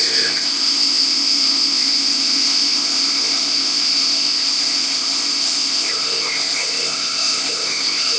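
Vacuum table's suction motor running steadily, holding the foam sheet down while the laser cuts, with short whining tones from the router's axis motors as the laser head moves: a brief held tone in the first half second and a few quick sweeps near the end.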